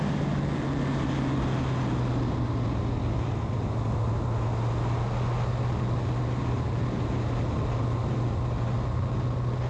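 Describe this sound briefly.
Formula Renault single-seater race car's engine at high revs under full throttle.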